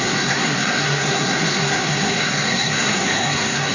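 Shop vacuum running steadily with a constant hum and a whine, used to clear filings from a sliding door's aluminum track after filing. A couple of faint ticks come in the first second.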